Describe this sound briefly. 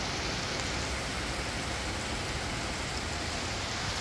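Torrential rain falling steadily: a dense, even hiss of a heavy downpour.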